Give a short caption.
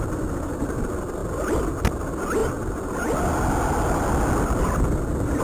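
Feiyue Eagle RC car's electric motor and drivetrain whining in short bursts that rise in pitch with the throttle, over a steady rough rush from the tyres on the ground.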